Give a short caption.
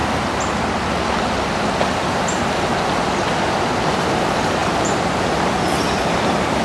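Steady outdoor rushing background noise.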